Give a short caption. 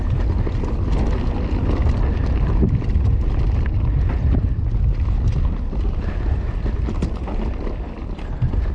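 Mountain bike being ridden over a loose dirt trail: a steady rumble of wind on the camera microphone and tyres rolling on the dirt, with scattered clicks and rattles from the bike.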